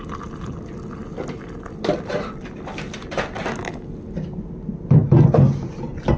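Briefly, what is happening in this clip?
Hot water poured from an electric kettle into mugs of coffee powder, with a few clinks and knocks of kettle, mugs and spoon.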